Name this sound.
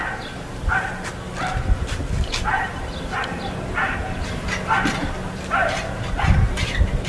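dog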